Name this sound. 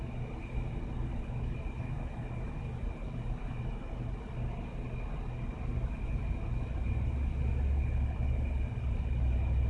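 rumble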